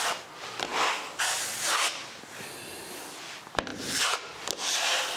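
Broad steel taping knife scraping joint finisher across a plasterboard wall in a series of spreading strokes, with a single sharp click about two-thirds of the way through.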